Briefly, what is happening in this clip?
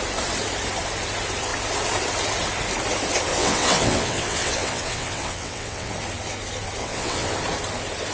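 Small sea waves lapping and washing over algae-covered rocks at the water's edge, a continuous swishing and trickling that swells and eases gently.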